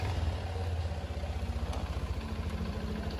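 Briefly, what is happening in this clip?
The air-cooled single-cylinder four-stroke engine of a new Honda CRF150L dirt bike idling steadily, with an even, rapid pulse.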